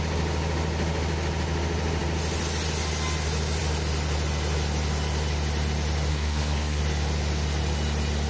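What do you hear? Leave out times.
Large log band sawmill running with a steady low hum.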